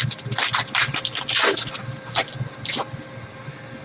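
Topps Finest football cards being shuffled through by hand. The cards slide and flick against each other in a quick run of crisp rustles over the first two seconds, then a few single flicks.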